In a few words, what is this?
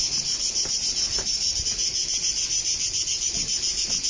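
insects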